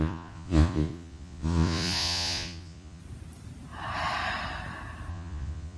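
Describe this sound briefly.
A woman breathing audibly and slowly during a Pilates bridge with her feet on an exercise ball: three long breaths.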